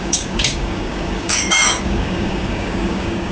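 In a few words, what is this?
door handle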